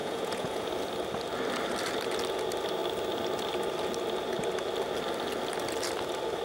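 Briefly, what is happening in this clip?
Outdoor forest ambience: a steady hiss with small, scattered ticks and crackles throughout, and no gunfire.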